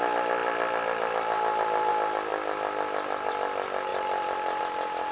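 ASC T-128 outdoor warning siren winding down, its pitch sliding slowly lower as it fades. Distant sirens sound underneath, one holding a steady tone.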